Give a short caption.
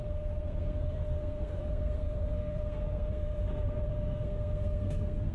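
Renfe Class 447 electric commuter train.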